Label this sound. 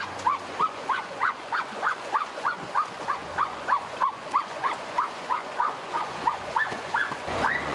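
bird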